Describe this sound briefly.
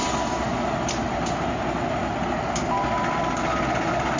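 Diesel-electric locomotive of a passenger train running at the platform.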